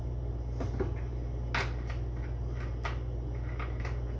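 A few light clicks and taps as a plastic vegetable-oil bottle is handled and its cap screwed back on, the clearest about two seconds in, over a steady low hum.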